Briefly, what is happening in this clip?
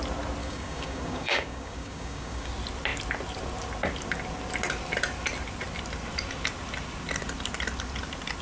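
A cat eating from a plate, chewing with many small irregular crunchy clicks.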